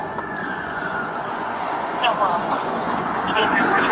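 Steady roadway traffic noise, with a sharp click about half a second in and two short, indistinct voice fragments in the second half.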